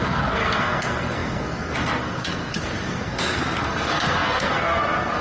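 Gym weights clanking, metal on metal, several times at irregular intervals over the steady din of a busy weight room.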